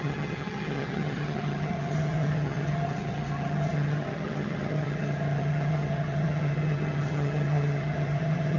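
Inside a MAN Lion's Classic city bus standing at a stop: its MAN E2876 CNG engine idling with a steady low hum, and a wavering mid-pitched whine over it.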